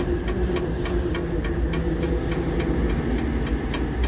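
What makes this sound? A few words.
freight train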